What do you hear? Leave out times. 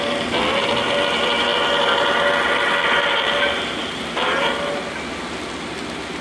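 Model New York Central steam locomotive's whistle sounding a chime-like steam whistle from its onboard sound system.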